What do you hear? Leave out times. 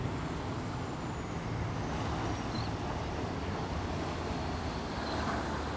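Steady low engine rumble and hum under a haze of outdoor noise, with no sudden events.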